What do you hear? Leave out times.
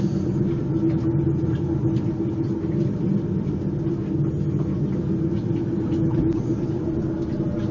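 Inboard marine diesel engine of a sailboat running steadily, with a few light clicks over it.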